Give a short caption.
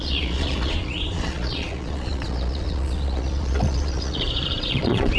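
Songbirds chirping and trilling, many short calls and quick trills over a faint steady hum.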